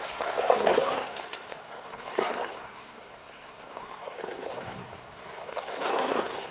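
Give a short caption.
Stream water running and trickling, swelling and fading in loudness, with a few sharp clicks.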